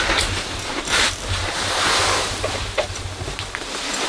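Wind noise on the microphone, a steady low rumble, with a few short rustling swishes.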